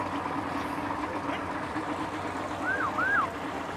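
Vehicle engines running steadily with a low hum. About three seconds in come two short siren whoops, each rising and then dropping in pitch.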